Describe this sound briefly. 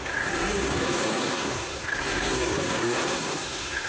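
Mercedes W123 OM617 five-cylinder turbodiesel starting at once and idling with its air intake removed, so the bare turbocharger's whine is heard along with the diesel clatter.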